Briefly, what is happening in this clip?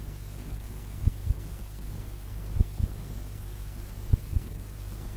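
Steady low hum on a cassette recording.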